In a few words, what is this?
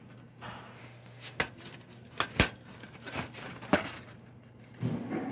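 bowl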